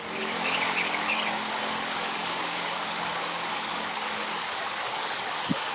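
Water pouring down a stepped stone water feature, a steady splashing rush. At the start the last notes of a gamelan metallophone ring out and fade, and there is one short knock near the end.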